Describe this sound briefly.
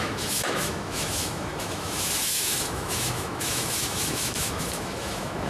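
Footsteps crunching in snow: an irregular series of short scraping steps.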